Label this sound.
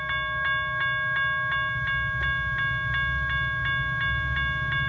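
crossing bell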